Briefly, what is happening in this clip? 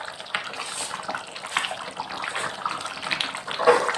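Chicken curry simmering in a metal pot and being stirred with a wooden spatula: wet bubbling and sloshing with small scrapes and knocks.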